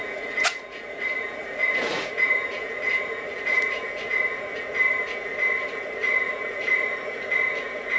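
Model SD80MAC diesel locomotive in Conrail livery rolling slowly, its onboard sound system playing a diesel engine rumble over a steady whine, with a rhythmic pulse a little under twice a second. A short hiss comes about one and a half seconds in.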